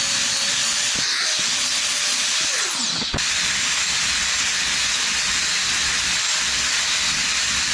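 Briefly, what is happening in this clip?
Metal parts clinking and tapping as they are handled at the bench.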